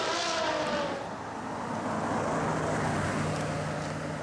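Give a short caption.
High-performance supercar engines revving hard and accelerating, in a series of short clips: a Lamborghini Gallardo's V10 and a Ferrari 599 GTO's V12 exhaust notes repeatedly rising and falling in pitch.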